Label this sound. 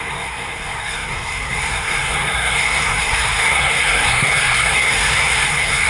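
wind noise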